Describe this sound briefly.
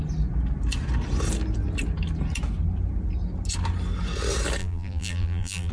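Chewing of a person eating tacos, close to the microphone, with scattered short clicks and crinkles. A steady low rumble of the car's interior runs underneath.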